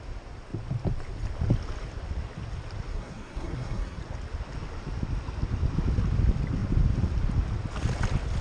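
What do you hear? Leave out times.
River water washing around a rowed raft.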